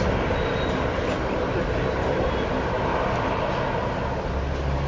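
Steady drone of a Lockheed C-130H Hercules's four turboprop engines idling with propellers turning, heard from a distance through outdoor background noise. A deeper low hum builds about four and a half seconds in.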